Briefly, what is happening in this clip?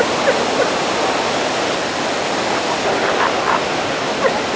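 Steady wash of ocean surf.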